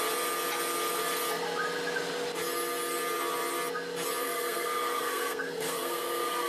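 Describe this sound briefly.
Spindle and stepper motors of a 3040 CNC mill running with a steady whine while a small end mill cuts a row of louvre slots into a wooden blank.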